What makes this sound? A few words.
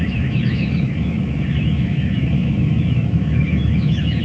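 birds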